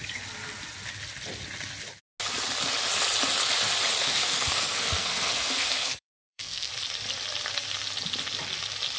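Turmeric-coated river fish pieces frying in hot oil in a kadai, a steady sizzling hiss with fine crackling. It is softer at first, loudest in the middle, and cuts out twice for a moment.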